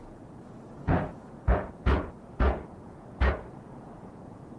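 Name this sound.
door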